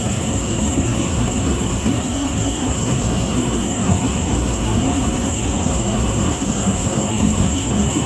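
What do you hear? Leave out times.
A Bernzomatic handheld gas torch burning with a constant, even hiss of flame. It is heating a folded copper coin-ring blank to cherry red to anneal and soften it for folding.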